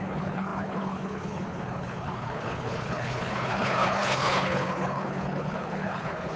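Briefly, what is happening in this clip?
Citroën 2CV race cars' air-cooled flat-twin engines running on the circuit as a steady drone.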